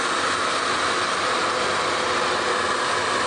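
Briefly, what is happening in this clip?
Handheld hair dryer blowing steadily close by: a rush of air over a constant motor whine.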